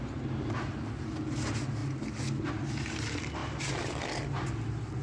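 Clear plastic bag rustling and crinkling as a hand reaches in among thick slate pencils, in irregular scrunches with the loudest burst about three and a half seconds in, over a steady low hum.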